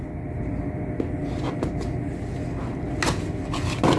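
Handling of a boxed earbuds package being opened: faint scuffing and light taps on the box, with two sharper clicks near the end.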